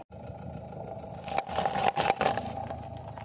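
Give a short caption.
A car's tyre rolling over and crushing objects on asphalt (a sealed snack packet, plastic cups of liquid, tomatoes): about four bursts of crunching, popping and squashing.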